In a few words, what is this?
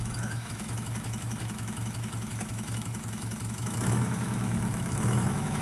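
car engine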